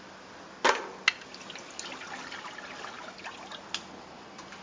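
Scissors snip open the plastic spout seal of a square tin of cooking oil, with a sharp click about a second in and a second one just after, followed by light trickling of liquid and small ticks. There is one more click near the end.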